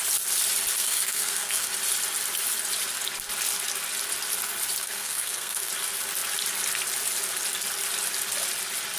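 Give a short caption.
Steamed wheat-dough batti pieces deep-frying in hot oil in a steel kadhai: a steady, hissing sizzle with fine crackling that slowly dies down as the moisture cooks out.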